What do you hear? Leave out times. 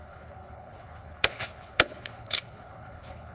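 A small axe striking and splitting dry sticks against a log.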